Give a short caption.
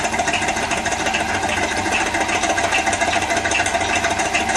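Small L-9 thermoacoustic model engine running: its single piston and flywheel make a fast, steady, evenly repeating mechanical sound.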